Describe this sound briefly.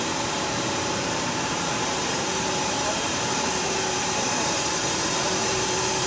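Steady running noise of an instant noodle production line.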